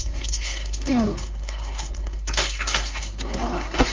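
Metal handcuffs jangling and clicking as they are snapped onto a man's wrist, in a scuffle.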